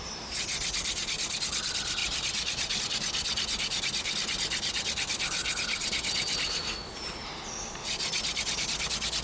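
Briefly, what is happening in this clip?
Wooden hand-drill spindle spun between the palms, grinding into a wooden hearth board with a fast, rasping rub.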